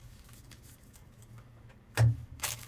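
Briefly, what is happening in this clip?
Trading cards being handled: light ticks as cards are flipped through.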